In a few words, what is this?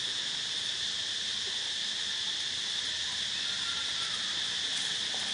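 insects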